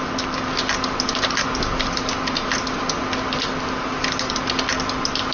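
Computer keyboard keystrokes and mouse clicks from working Blender's shortcuts and menus: irregular light clicks, several a second, over a faint steady hum.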